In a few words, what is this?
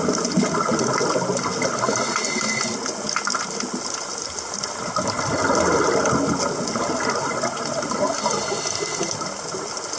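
scuba bubbles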